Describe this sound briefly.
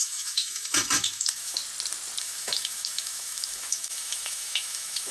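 Garlic cloves and floured, prosciutto-wrapped chicken breast frying in olive oil in a nonstick pan.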